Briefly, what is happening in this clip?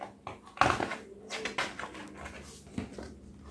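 Pages of a large paperback picture book being turned and handled.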